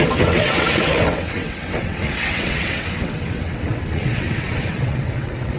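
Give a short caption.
Merchant Navy class steam locomotive 35018 departing.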